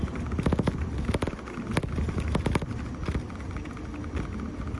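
Moving bus heard from inside: a steady low engine and road rumble, with a scatter of rattles and knocks in the first three seconds.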